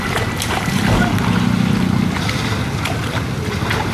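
Water sloshing around people wading in a pond, with several short, sharp splashes as leaping fish hit the water, over a low steady rumble.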